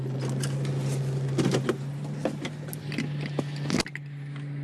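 Light clicks, knocks and rustling from handling while getting out of a parked car, over a low steady hum, with a sharp knock about four seconds in.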